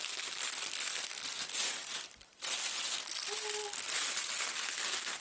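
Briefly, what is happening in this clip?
Plastic packaging crinkling and rustling as baby shoes are pulled from a plastic postal mailer and taken out of their clear plastic bag.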